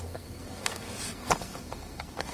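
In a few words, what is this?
rustling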